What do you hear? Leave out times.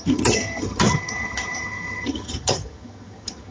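NCR ATM's cash-in banknote module recognising and counting inserted notes: a few sharp clicks.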